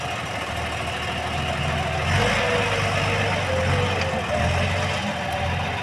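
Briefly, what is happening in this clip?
Torpedo tractor's diesel engine working under load as it pulls a plough through stubble. It grows louder as it approaches.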